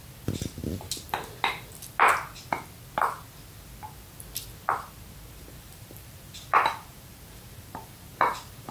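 Wooden spoon knocking and clinking against glass bowls as relish is scraped out of a small glass bowl: a scattered run of short, sharp knocks, a few of them louder.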